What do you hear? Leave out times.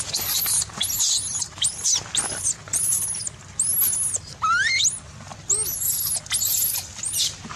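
Infant macaque squealing and screaming again and again in short, high-pitched cries that come in quick runs with brief gaps.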